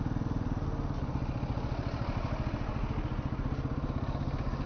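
Bajaj Pulsar NS200's single-cylinder engine running steadily at low revs, a rapid even pulse, as the motorcycle crawls along in stop-go traffic.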